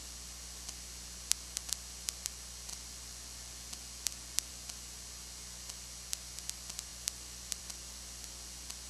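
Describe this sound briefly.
Steady low electrical hum and hiss with scattered sharp clicks and crackles, sometimes several in quick succession. No crowd or game sound comes through.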